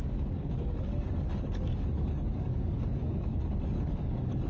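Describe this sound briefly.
Car interior noise while driving a rough, patched road: a steady low rumble of tyres and engine, with a few faint knocks from bumps in the surface.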